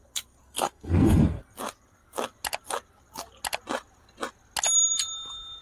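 Close-miked crunching as a raw long bean pod is bitten and chewed: a run of sharp, crisp crunches, with a louder bite about a second in. Near the end a brief bell-like metallic ring fades out over about a second.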